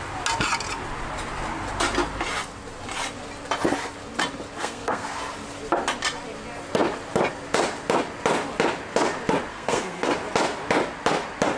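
Hammer pounding peanut candy (toob tub): irregular knocks at first, then steady strokes about twice a second from about halfway through.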